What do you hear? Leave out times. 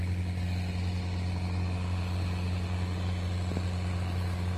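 Kato crawler excavator's diesel engine running at a steady speed, an even low drone with no revving or load changes.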